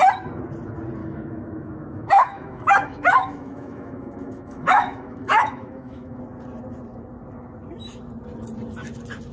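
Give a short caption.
A dog barking excitedly in short, sharp barks, singly and in quick runs of two or three, about eleven in all.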